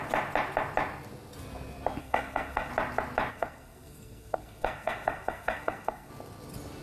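Knife slicing mushrooms on a cutting board: quick runs of about six cuts, roughly five a second, with short pauses between runs, the last run starting near the end.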